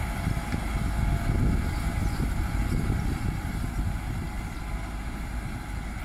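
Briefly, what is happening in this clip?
Massey Ferguson tractor's diesel engine running steadily under load while pulling a disc harrow through the soil.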